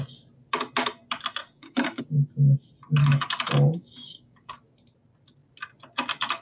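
Computer keyboard being typed on in quick bursts of keystrokes with short pauses between them.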